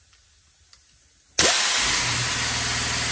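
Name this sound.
angle grinder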